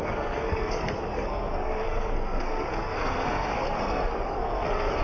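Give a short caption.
Traxxas TRX-4 RC crawler driving over dirt: a faint steady electric-motor whine over the tyres on the ground.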